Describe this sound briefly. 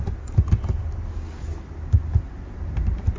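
Typing on a computer keyboard.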